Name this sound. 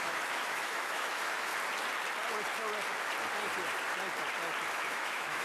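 applause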